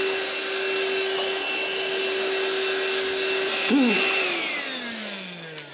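Stick vacuum cleaner running with a steady whine and hiss. About four seconds in there is a brief louder sound, and then the vacuum is switched off: its motor winds down with a falling whine that fades out.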